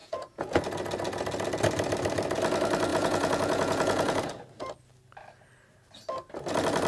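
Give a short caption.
Electric sewing machine stitching a straight seam through pieced quilt fabric, where the seams cross.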